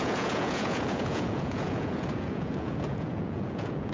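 Blast of a massive ammonium-nitrate explosion heard at close range: a loud, dense rumble that slowly fades, with scattered sharp crackles through it.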